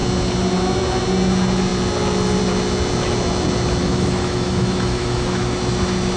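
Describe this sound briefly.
A steady low hum.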